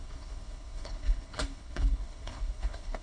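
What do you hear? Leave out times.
Stack of trading cards being handled and sorted by hand.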